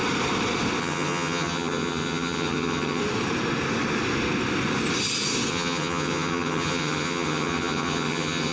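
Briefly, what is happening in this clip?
Fendt 724 Vario tractor's six-cylinder diesel engine running steadily under load, driving the chaser bin's unloading auger as spring oats pour into a trailer.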